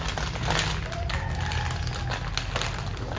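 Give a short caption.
Thin clear plastic bag crinkling and rustling on and off as kittens crawl inside it and paw at it, in irregular bursts.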